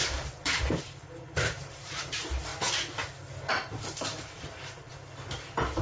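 Kitchen clatter: a handful of separate knocks and clinks of dishes, utensils or a cupboard being handled, the sharpest about a second in.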